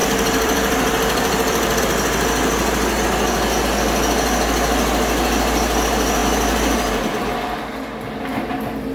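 2018 Detroit Diesel DD15 inline-six truck diesel running steadily on a test stand. Near the end its deep rumble falls away and the sound gets quieter.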